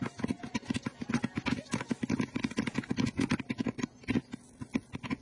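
Popcorn kernels popping in quick, irregular succession, many pops a second, inside a lidded electric stirring popcorn maker.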